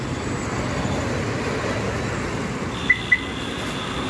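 Steady low traffic rumble, then about three seconds in two quick high beeps from the Suzuki Swift's remote locking system answering the key fob, the remote that also folds and unfolds the power mirrors. A faint high steady tone follows the beeps.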